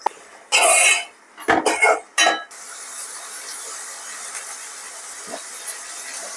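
A spoon scrapes and clinks against the pan several times as green chilies and onions are stirred into hot oil. From about two and a half seconds in, the onions sizzle steadily as they fry.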